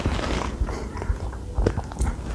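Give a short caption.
A person chewing a piece of communion bread close to the microphone: faint, irregular small crunches.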